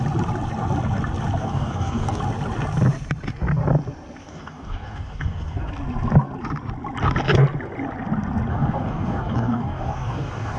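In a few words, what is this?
scuba bubbles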